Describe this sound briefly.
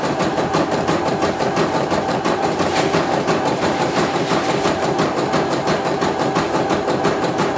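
CNY computerized embroidery machine stitching a design: a steady, fast rattle of needle strokes. The machine is on a test run that it finishes smoothly, without any trouble.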